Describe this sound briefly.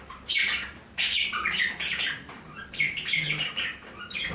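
Pet budgerigar warbling.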